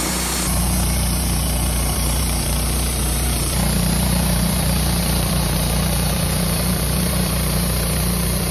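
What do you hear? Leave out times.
Wood-Mizer LT15 Start portable band sawmill running steadily while its band blade cuts boards from a Douglas fir log.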